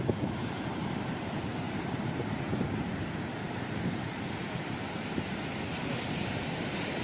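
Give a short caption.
Sea surf washing up a sandy beach.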